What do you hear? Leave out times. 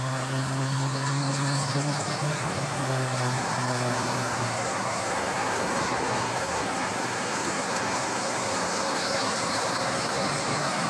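Steady outdoor vehicle and traffic noise.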